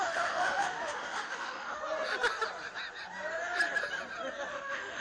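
A crowd of guests laughing together, many voices at once.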